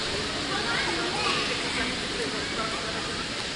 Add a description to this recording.
Kids playing on the Rabbijn Maarsenplein. A slightly windy recording but I thought it was nice anyway. The background 'white noise' are the leaves of the plane trees standing there. Binaural recording.